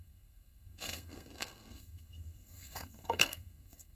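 2016 Donruss Optic football cards being handled and slid across each other by hand: a soft rustle about a second in, then a few light clicks and taps near the end.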